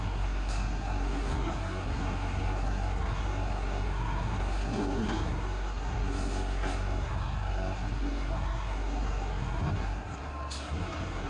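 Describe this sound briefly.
Dennis side-loading garbage truck's diesel engine idling steadily, with a few scattered clicks and knocks.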